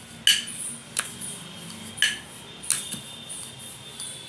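A wooden rolling pin clacking against a stone rolling board while dough is rolled out: five sharp clacks with a short ring, three of them loud.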